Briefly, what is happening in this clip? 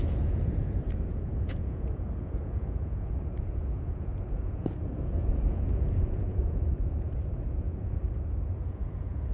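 Wind buffeting the microphone: a steady low rumble.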